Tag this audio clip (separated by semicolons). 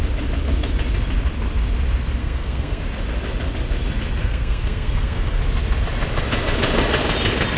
noise; ambience; ambient; field-recording